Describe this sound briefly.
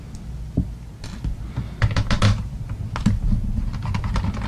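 Small Phillips screwdriver backing out the bottom-case screws of a laptop, heard as spells of light scraping and rattling. Between them come sharp clicks and taps as screws and tools are handled and set down.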